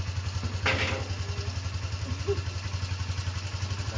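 Motorcycle engine idling with a steady, rapid, even pulse. About a second in, one short, louder sharp sound rises over it.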